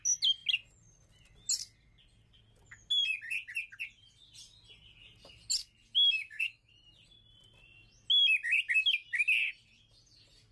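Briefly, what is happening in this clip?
Oriental magpie-robin singing.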